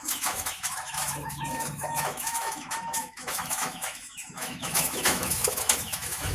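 Ringneck (Barbary) doves in an aviary, cooing and calling, with low coos about a second in and again near the end, amid scattered clicks and rustling.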